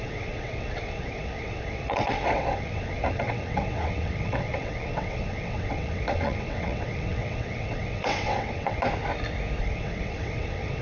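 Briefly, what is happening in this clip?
Sharp clinks and knocks of steel parts being handled and set down on a steel welding table, a few at a time.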